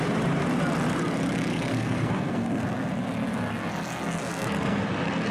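Engines of several pickup race trucks running together at racing speed on an oval track: a loud, steady drone of overlapping engine notes.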